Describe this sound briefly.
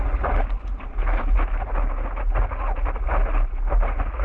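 Water rushing and splashing past a surfboard riding a wave, with steady wind buffeting the board-mounted camera's microphone as a deep rumble.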